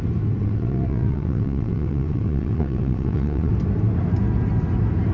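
Steady low rumble inside the cabin of a Boeing 737-800 airliner: its CFM56 jet engines and the airflow over the fuselage, getting slightly louder about four seconds in.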